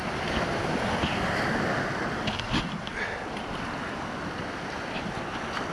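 Whitewater of a river rapid rushing loudly around a kayak running through it, mixed with wind buffeting the microphone. A few sharp splashes or knocks stand out, the loudest about two and a half seconds in.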